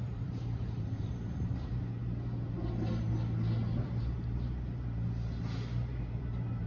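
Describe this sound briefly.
City traffic noise in an open square: vehicles running by with a steady low rumble under a constant hiss.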